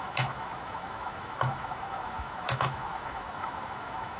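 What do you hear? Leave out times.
A few sharp isolated clicks.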